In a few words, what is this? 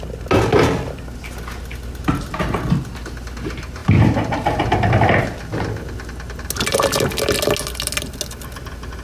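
boiling soup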